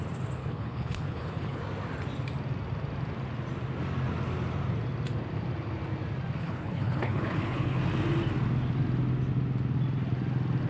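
A motor vehicle engine running steadily, a low drone that gets a little louder about two-thirds of the way through, with a few sharp clicks over it.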